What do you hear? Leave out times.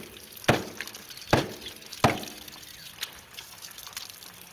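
Heavy cleaver chopping through a pork leg on a thick wooden chopping block.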